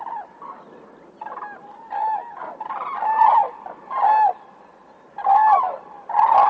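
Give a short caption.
Whooping cranes calling.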